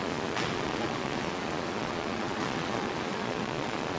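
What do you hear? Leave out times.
Steady air noise of a running Shanklin OMNI-G T-71 heat-shrink tunnel, its blowers and conveyor going.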